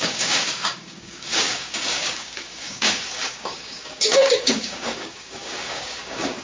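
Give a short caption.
Plastic bag crinkling and a large cloth blanket being pulled out and unfolded, with scattered rustles and flaps.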